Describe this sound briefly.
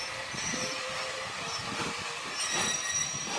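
Steam-hauled train of vintage coaches running through a station.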